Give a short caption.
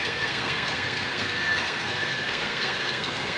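Roller printing machine for PVC shrink plastic film running steadily: a continuous mechanical noise of turning rollers and drive gear with a thin high tone through it.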